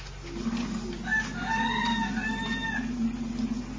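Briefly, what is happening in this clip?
Rustling and splashing of clothes being hand-washed in a plastic basin of soapy water.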